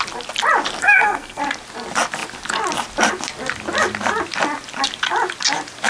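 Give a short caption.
Yellow Labrador puppies lapping and nosing at a stainless steel saucer feeding dish: a busy patter of small wet clicks and taps against the metal.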